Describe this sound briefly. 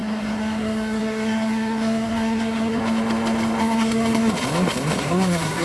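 Jet ski engine running at speed with a steady whine.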